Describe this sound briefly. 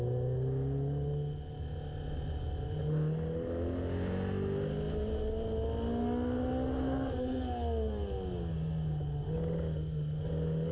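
Car engine heard onboard at track pace.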